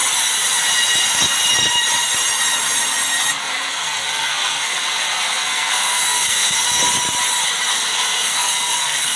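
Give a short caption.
Sawmill band saw cutting red meranti planks.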